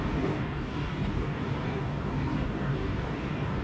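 Steady background noise: an even hiss with a low rumble and no distinct events.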